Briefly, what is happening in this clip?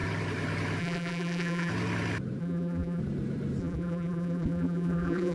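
Bugatti Chiron's W16 engine idling steadily.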